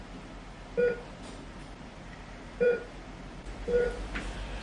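Heart-monitor beeps: three short, single-pitched beeps at uneven intervals, over a low steady hum.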